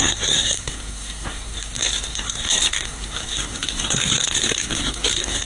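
A person chewing potato crisps with his mouth, making repeated soft crunches that grow louder and more frequent near the end.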